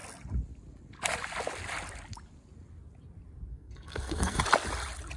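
A hooked carp thrashing at the water's surface, splashing in three bursts of about a second each.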